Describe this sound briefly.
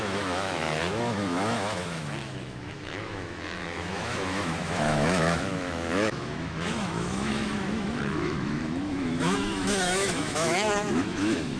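Motocross bikes racing on a dirt track, their engines revving up and down as they shift and pass one after another. The sound swells and fades with each pass.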